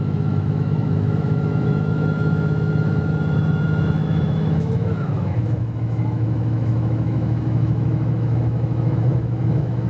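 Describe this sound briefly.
Steady drone of the KiHa 189 diesel railcar's engines heard from inside the passenger cabin while the train runs at speed, with a faint whine that climbs slowly.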